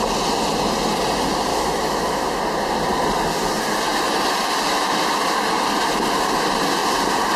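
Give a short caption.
Car driving on a wet road, heard from inside the cabin.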